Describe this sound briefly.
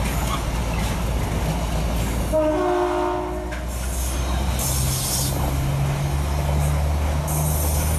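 A container freight train's wagons roll past, wheels clattering and rumbling steadily on the rails.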